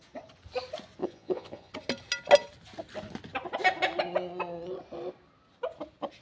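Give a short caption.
Chickens clucking while they peck at grain and crumbled dry roti in a clay feeding dish, their beaks tapping the dish in many quick, sharp clicks.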